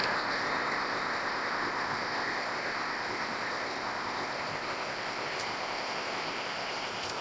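Steady rush of flowing creek water, with a faint click about five and a half seconds in.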